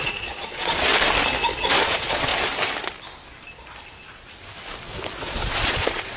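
Footsteps and rustling through woodland undergrowth, loudest over the first few seconds, with a short high whistle near the start and another about five seconds in.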